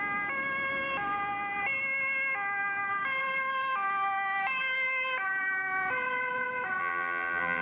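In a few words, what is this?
ambulance siren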